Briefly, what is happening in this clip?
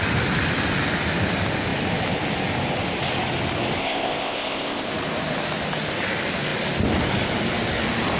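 Steady hiss of rain on a wet city street, with traffic on the wet asphalt blended in.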